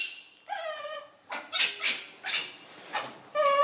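Baby macaque crying: short wavering, whimpering calls with harsh noisy squeals between them, and a louder cry near the end.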